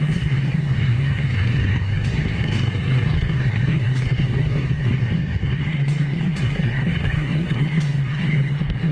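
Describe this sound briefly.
Drift kart's small engine running steadily at a near-constant pitch, with scattered rattling clicks throughout.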